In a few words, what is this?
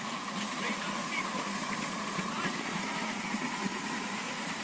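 miniature train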